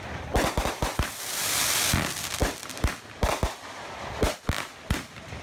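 Aerial fireworks bursting overhead: a rapid, irregular string of sharp bangs, with a spell of hissing crackle about one and a half seconds in.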